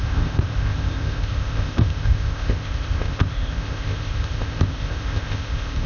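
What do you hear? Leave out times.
Inside a car driving in heavy rain: steady low rumble of the engine and tyres on the wet road.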